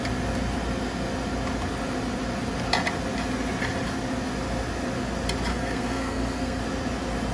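Steady machine hum, with a few light clicks and taps about three seconds in and again near five and a half seconds, as an egg muffin is pried out of a metal muffin tin.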